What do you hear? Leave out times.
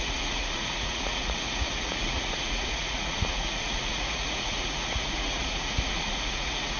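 Mountain stream water rushing steadily, with scattered low thumps throughout.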